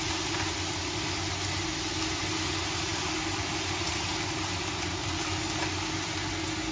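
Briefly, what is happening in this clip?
Leafy greens sizzling as they are stir-fried in a wok over a gas burner, over a steady mechanical hum. A few light clicks of the utensil against the pan.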